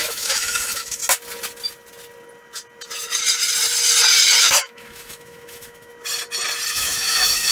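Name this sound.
wooden boards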